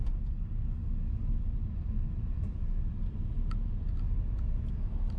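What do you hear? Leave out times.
Van engine and road rumble heard inside the cabin while driving.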